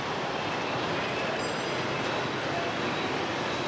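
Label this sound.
street traffic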